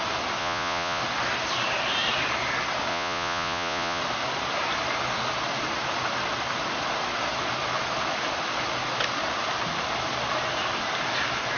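Steady hiss and splash of a water shower jet spraying down into a shallow pool.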